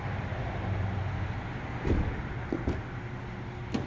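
A 2023 GMC Terrain's car door shutting with one solid thump about two seconds in, followed by a few lighter latch and handle clicks as a door is worked, over a steady low hum.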